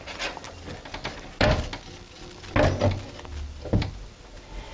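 Two sharp knocks and a few lighter ones from inside a longcase clock's wooden case while the time weight is being hung on its cable.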